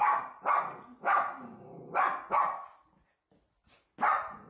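Young dog barking in a run of five short barks, then after a pause of about a second two more: nervous barking at other dogs behind a gate, which the trainer puts down to insecurity.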